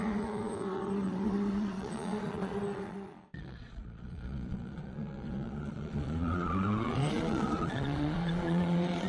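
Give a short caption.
A car engine at high revs, its pitch rising and falling as the car spins donuts with its tyres skidding and squealing on pavement.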